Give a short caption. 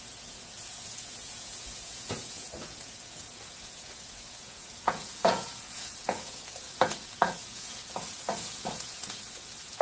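Diced onions sizzling steadily in olive oil in a frying pan. A few sharp knocks come through.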